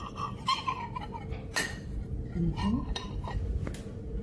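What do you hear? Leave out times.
A kitchen knife clinking and knocking against a white serving plate as a cake is cut and its slices moved about.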